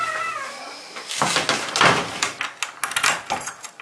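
A wooden door pulled shut and locked with a key: a faint squeak in the first second, then a run of sharp metallic clicks and clacks as the door latches and the key turns in the deadbolt, the loudest about two seconds in.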